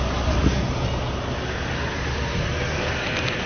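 Steady low rumble of road traffic and truck engines.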